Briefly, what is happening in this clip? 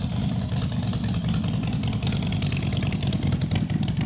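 Motorcycle engine idling steadily and loud, with slight swells in speed.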